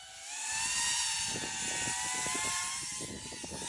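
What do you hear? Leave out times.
FPV mini quadcopter's motors whining in flight, the pitch wavering up and down with the throttle.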